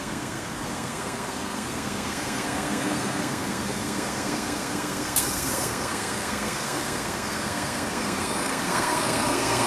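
Steady roar of laboratory ventilation and fume-hood exhaust air, with one sharp click about five seconds in and a thin steady whine joining near the end.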